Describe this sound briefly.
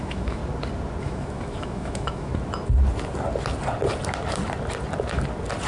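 Silicone spatula stirring a beaten egg into creamed butter and sugar in a glass bowl.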